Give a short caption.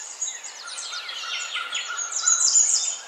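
Several small birds singing and chirping in short repeated phrases over a faint outdoor hiss.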